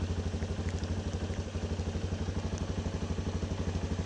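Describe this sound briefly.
Freshly rebuilt Yamaha Raptor 350 ATV's single-cylinder four-stroke engine running at a steady idle, on its first run since a complete rebuild.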